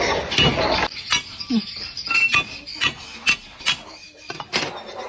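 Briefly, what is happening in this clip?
Kitchen utensils and dishes being handled on a wooden table.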